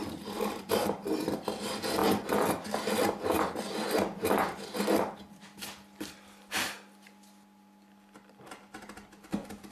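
Hand router plane cutting a groove in soft wood with quick, rasping back-and-forth strokes for about five seconds. Then comes one more stroke and a few faint scrapes. A steady low hum runs underneath.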